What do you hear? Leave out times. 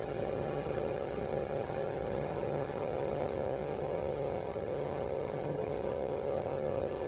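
McDonnell Douglas MD-90's rear-mounted IAE V2500 turbofans at takeoff thrust, heard from an aft cabin seat: a loud, steady, multi-tone engine buzz. Low rumble from the takeoff roll thins out after liftoff.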